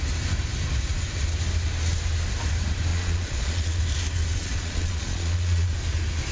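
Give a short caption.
Coal train's steel hopper cars rolling past at steady speed: a continuous deep rumble of wheels on rail, with scattered clacks over the rail joints.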